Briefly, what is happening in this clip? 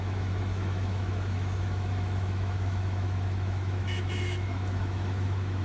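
Asphalt cold milling machine running steadily as it grinds off the old road surface and conveys the millings into a dump truck, with a constant low drone from its diesel engine.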